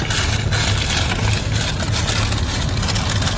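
Car engine and road noise heard inside the cabin: a steady low hum under an even hiss.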